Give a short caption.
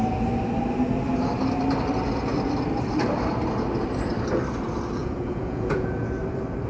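Electric train accelerating away.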